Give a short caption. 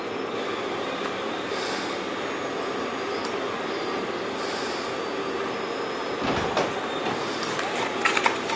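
Steady background hum of a workshop.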